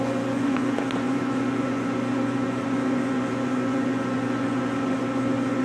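Steady electrical and fan hum of a powered-up 1997 Mazak Quick Turn 20 CNC lathe standing idle with its spindle stopped: a low drone with a few steady tones over a soft hiss. There is one light click about a second in.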